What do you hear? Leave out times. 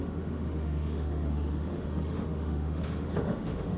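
Volvo excavator's diesel engine running steadily under load, heard close up from the machine, with scattered knocks and clanks.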